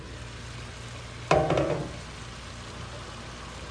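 Chicken pieces simmering in a wok in salted water, a steady bubbling hiss that becomes louder as the glass lid is lifted off. About one and a half seconds in, a clink with a short ring, the glass lid being set down.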